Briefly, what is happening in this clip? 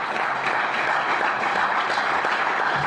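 A crowd applauding: steady clapping from many hands.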